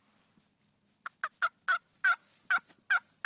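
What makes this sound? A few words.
turkey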